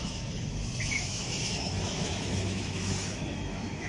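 Container flat wagons of a freight train rolling past at close range: a steady rumble of wheels on the rails.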